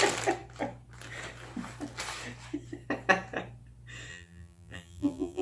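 A man laughing quietly to himself: breathy, snorting bursts of laughter and short chuckles, on and off.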